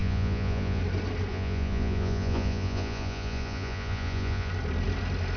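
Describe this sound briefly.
Komatsu D20 bulldozer's diesel engine running steadily with a deep, even drone.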